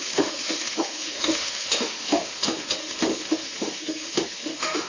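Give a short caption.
Shallots, green chillies and garlic sizzling in hot oil in a stainless steel pot while a spoon stirs them, scraping and clinking against the pot's side.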